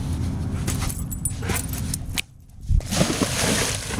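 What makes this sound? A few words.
dog swimming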